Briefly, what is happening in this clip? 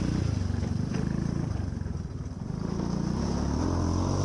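The Coolster mini Jeep's 125cc engine running as the Jeep drives off and around.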